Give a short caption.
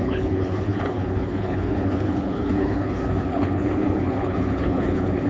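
Outboard engines of several small racing powerboats running at speed together, a steady buzzing drone.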